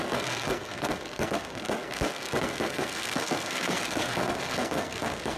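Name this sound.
fireworks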